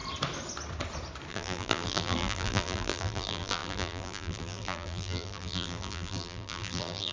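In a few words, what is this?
horse hooves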